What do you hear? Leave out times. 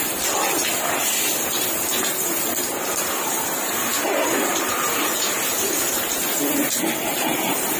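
Water spraying down from a DIY overhead shower and splashing on a person's body and the concrete floor: a steady hiss with a few louder splashes.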